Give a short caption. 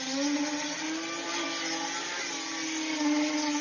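An angle grinder with a sanding pad running on a pine board, its motor pitch dipping and recovering as it is pressed and moved.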